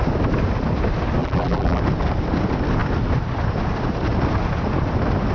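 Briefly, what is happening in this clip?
Steady rush of wind buffeting the camera microphone, mixed with water rushing under a windsurf board planing at about 55 km/h.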